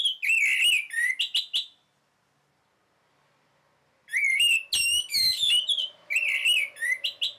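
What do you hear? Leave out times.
Orange-headed thrush singing.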